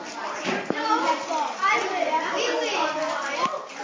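Children chattering and talking over one another, with two sharp clicks, one about a second in and one near the end.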